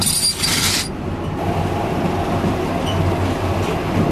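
Steady rumble and low hum inside a sleeper train carriage. A brief high hiss lasts under a second near the start.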